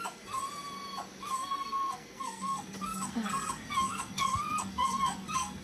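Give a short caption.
Kitten crying in distress while a cuterebra (botfly) larva is pulled from its nostril with forceps.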